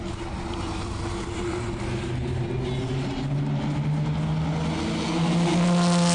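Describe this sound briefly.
Race car engine accelerating on the circuit, its note rising steadily and growing louder.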